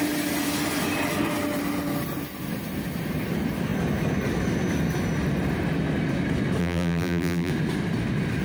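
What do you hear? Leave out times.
Horn of a pair of 3ES5K 'Ermak' electric freight locomotives.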